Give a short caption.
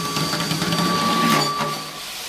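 Objects rubbed and scraped against a stringed instrument laid flat, in free improvisation.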